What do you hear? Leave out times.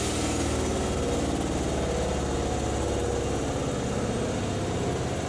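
Izuhakone Railway 3000 series electric train pulling away.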